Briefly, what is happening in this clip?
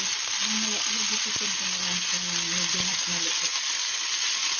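Beef slices sizzling in hot oil in a non-stick frying pan as they are stirred and turned with a wooden spatula, a steady hiss.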